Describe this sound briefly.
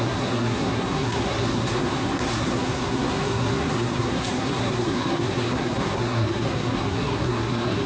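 Tofu, quail eggs and mushrooms in oyster sauce simmering and sizzling in a frying pan, with a wooden spatula stirring through it, over a steady low hum.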